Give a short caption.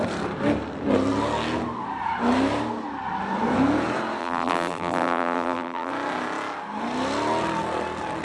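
A car doing donuts.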